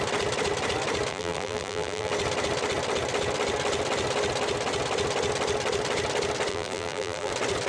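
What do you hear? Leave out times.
Ford Model T cutaway engine turning over, its exposed valves, camshaft and gears making a fast, steady mechanical clatter over a steady hum.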